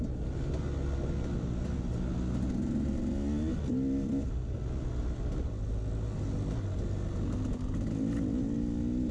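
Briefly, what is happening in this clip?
Enduro dirt bike engine on a trail ride, repeatedly accelerating.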